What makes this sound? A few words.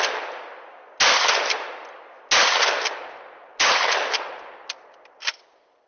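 shotgun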